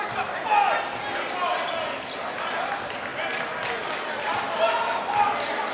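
A basketball being dribbled on a hardwood court, with the voices of players and spectators in the gym around it.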